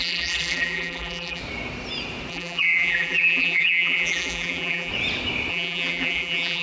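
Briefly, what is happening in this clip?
Birds chirping and twittering in a continuous background chorus, with several louder clusters of quick, high chirps through it.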